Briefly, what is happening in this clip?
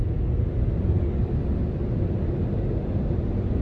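Ryko Thrust Pro car-wash dryer blowers blasting air over the car, heard from inside the car.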